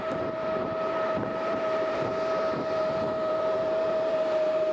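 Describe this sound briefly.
Tractor-drawn air-blast sprayer running while it blows disinfectant mist, its fan giving a steady whine over a rushing of air and engine noise.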